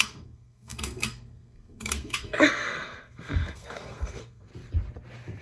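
Pull-chain switch on a ceiling fan clicking three times, about a second apart, over the low steady hum of the fan motor. Then comes a louder stretch of rattling and knocking, with scattered knocks after it.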